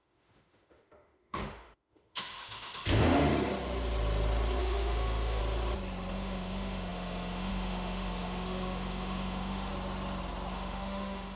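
Porsche 911 Carrera (991.1) flat-six with a Soul Performance valved exhaust starting up: a moment of starter cranking, then the engine catches with a loud flare just after three seconds in. It holds a high idle, settling to a slightly quieter steady idle about six seconds in.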